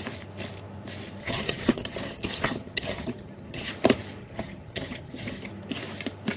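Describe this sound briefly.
A bare hand squeezing and mashing a boiled potato mixture in a plastic bowl: soft, irregular squelching and crackling.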